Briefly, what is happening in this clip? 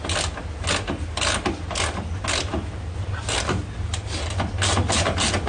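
Hand ratchet wrench clicking in quick runs as the door-hinge bolts are turned.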